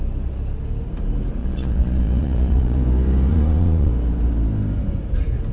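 Vehicle engine and road rumble heard from inside the cab while driving slowly; the engine note rises and then falls back again around the middle.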